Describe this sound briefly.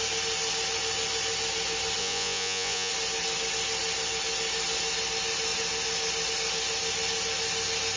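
Steady machinery hum and hiss with a steady whine from a powered-up CNC turn-mill center.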